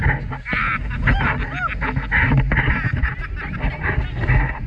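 Several people shrieking and yelling in short bursts while riding a speedboat-towed inflatable ride, over a steady low rumble of wind and engine.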